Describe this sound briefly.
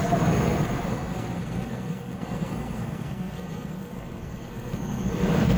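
A Taiwan Railways EMU3000 electric multiple unit running past close by along the platform.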